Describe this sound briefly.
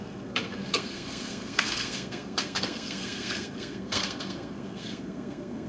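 Metal baking sheets clattering and scraping as they are slid onto the wire racks of an open electric oven, in a string of light clanks and knocks, over a low steady hum.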